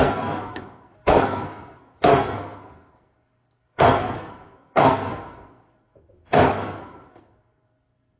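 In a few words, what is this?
pistol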